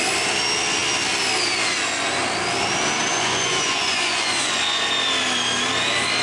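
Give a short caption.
Table saw ripping a sheet of plywood into long strips: a steady cutting noise with a blade whine that slowly rises and falls in pitch under the changing load.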